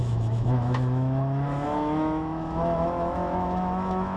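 Kia Picanto rally car's engine heard from inside the cabin, pulling hard under acceleration, its pitch rising steadily from about a second in.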